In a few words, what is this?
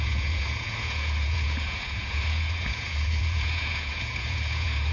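boat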